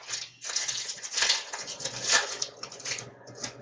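Crinkling and rustling of a trading-card pack wrapper being torn open and handled, a dense crackle of quick small noises that thins out toward the end.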